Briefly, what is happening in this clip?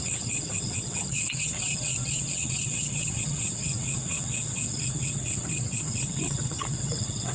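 Night insects, crickets, chirping in a steady rhythmic chorus, high-pitched, over a low steady hum.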